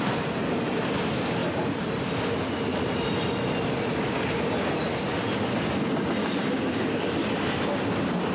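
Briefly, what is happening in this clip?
Double-stack intermodal freight train rolling past: a loud, steady rumble of steel wheels on rail, with frequent clicks as the wheels pass over the rail joints.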